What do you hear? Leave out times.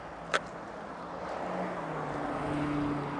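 Wind and tyre noise from a moving bicycle.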